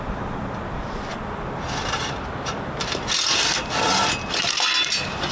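Silky Katanaboy 500 mm folding saw, with its coarse 4-teeth-per-inch blade, cutting into a branch: rasping saw strokes that start about one and a half seconds in and come faster toward the end, about half a dozen in all.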